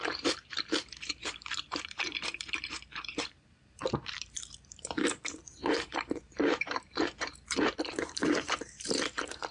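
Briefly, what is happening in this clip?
Close-miked chewing of saucy seafood such as octopus and squid.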